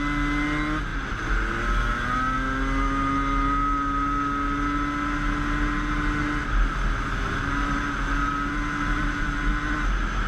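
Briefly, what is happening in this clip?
Suzuki LT250R quad racer's 250 cc two-stroke single engine under way at speed, revving up through the gears: its pitch climbs, drops back at each shift and climbs again.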